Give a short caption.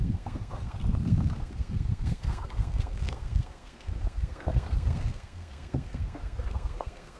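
Wind buffeting the microphone as an uneven low rumble, with scattered knocks and handling bumps against a small boat's hull.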